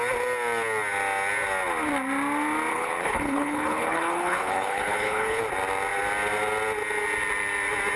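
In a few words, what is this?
motorcycle engine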